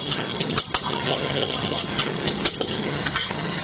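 Metal ladle scraping and clanking against a large wok as vegetables are stir-fried over an open flame, several sharp clanks over a steady sizzling hiss. The clanks stop shortly before the end.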